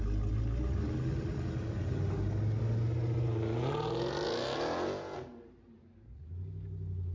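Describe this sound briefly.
Dodge Charger V8 exhausts idling loudly with two short throttle blips.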